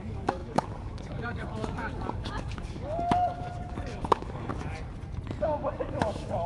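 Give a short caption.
Tennis balls struck with rackets and bouncing on a hard court during a rally: sharp pops at uneven intervals over a steady low hum.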